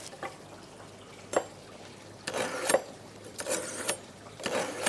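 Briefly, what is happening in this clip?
Household clatter: a run of irregular knocks and clinks.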